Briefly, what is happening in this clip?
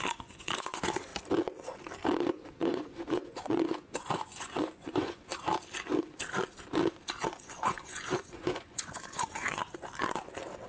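Hard ice being bitten and chewed right at a clip-on microphone: a dense, continuous run of sharp crunches and cracks as pieces break between the teeth.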